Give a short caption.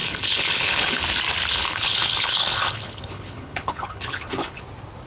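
A thin stream of water pouring onto broccoli florets, baby corn and carrot in a plastic basin, rinsing the vegetables.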